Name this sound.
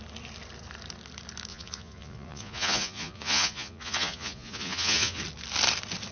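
slime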